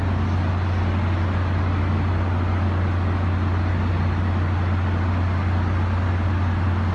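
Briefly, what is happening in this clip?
Tri-Rail commuter train standing at the platform with its diesel locomotive running: a steady low hum throughout.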